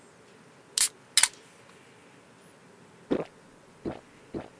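Small plastic toys handled: two sharp clicks close together about a second in, then three duller knocks about half a second apart as a miniature toy drink can is held to a plastic toy bear's mouth.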